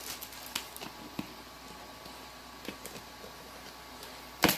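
Handling noise as a laptop is tugged at in its cardboard box tray: light rustles and clicks, with one sharp knock near the end.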